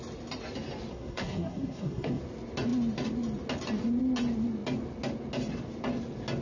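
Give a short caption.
Metal spoon scraping and clicking against a stainless steel electric skillet as chopped garlic is stirred and sautéed without oil, with a light sizzle underneath.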